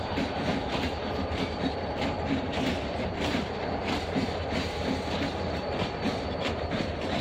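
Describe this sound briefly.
A consist of Portland & Western Railroad diesel locomotives rolling past slowly, engines running steadily.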